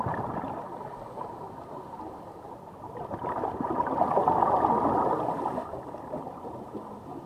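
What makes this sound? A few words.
scuba bubbles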